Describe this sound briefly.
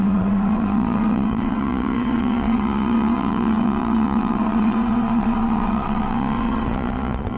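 Electric go-kart motor whining steadily at speed.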